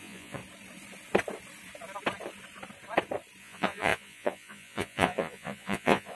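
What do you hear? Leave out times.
Workshop sounds at an industrial sewing machine: many sharp clicks and knocks from stitching and handling leatherette chair-cover panels.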